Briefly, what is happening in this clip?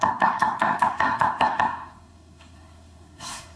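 Santoku chef's knife mincing garlic on a wooden cutting board.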